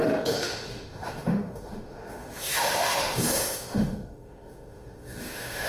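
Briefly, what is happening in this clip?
Irregular bursts of scraping and rustling as a sticky-backed panel is pried and peeled off a wall by hand.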